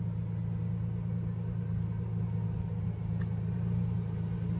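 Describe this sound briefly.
Toyota 1JZ-GTE VVTi 2.5-litre turbocharged inline-six in a Nissan D22 pickup, idling steadily with a low even rumble.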